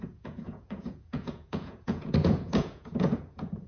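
Hard plastic propane-tank cover handled while its small twist-knob latches are turned: a run of irregular clicks, taps and knocks, with a few louder knocks in the middle.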